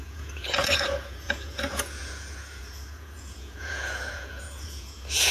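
A sharp click about half a second in, then two lighter clicks, over a low steady hum, with a short soft rustle near the end.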